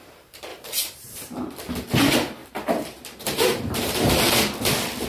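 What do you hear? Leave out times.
Handling and movement noises: a large shield being lifted away, clothing and cloak rustling, and footsteps on creaking old wooden floorboards.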